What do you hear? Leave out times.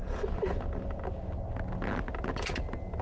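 Handling noises inside a car: a series of creaks and small clicks as hands work an object.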